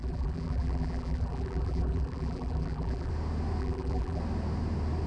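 Cessna 172M's four-cylinder Lycoming engine and propeller droning steadily in flight, heard inside the cabin as a deep, even hum.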